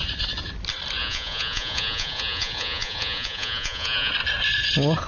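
Plastic toy pistol's mechanism working: sharp clicks about twice a second over a steady high whirring hiss.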